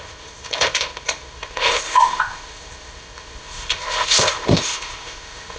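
Magnetic charging cable snapping onto its connector in a Samsung Galaxy S6 Edge+'s charging port with a few sharp clicks, then a short two-note beep from the phone as it starts charging. A second cluster of clicks and handling noise comes from the cable and phone about four and a half seconds in.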